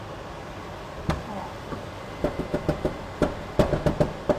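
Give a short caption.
Serving spoon knocking and scraping against a pot while scooping out chicken: one sharp click.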